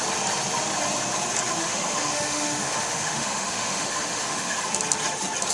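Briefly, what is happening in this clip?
Prusa Mendel i2 3D printer printing: its stepper motors whine in short tones that keep changing pitch as the print head darts back and forth over the parts.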